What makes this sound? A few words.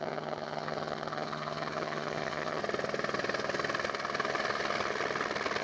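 helicopter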